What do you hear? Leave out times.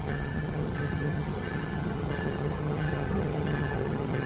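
EMD F59PH diesel-electric locomotive hauling a Metrolink commuter train, approaching and pulling into the station, its 12-cylinder diesel drone growing steadily louder.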